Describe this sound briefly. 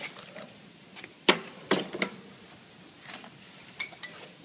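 Scattered sharp clicks and knocks from hands handling the metal guides, levers and spindles of a PP string wound filter cartridge winding machine.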